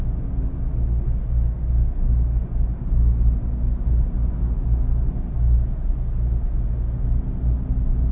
from/behind window, Mladinska, Maribor, Slovenia - streets cleaner
streets cleaner with strong collateral resonance effect